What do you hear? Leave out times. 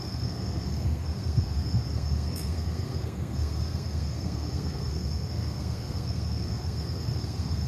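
Crickets trilling steadily in a high, continuous chorus that breaks off briefly a few times, over a low rumble.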